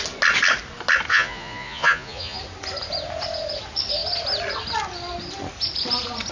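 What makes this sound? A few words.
duck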